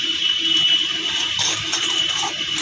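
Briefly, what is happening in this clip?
Miniature stainless steel toy pots and bowls clinking together as hands rummage through them in their bag.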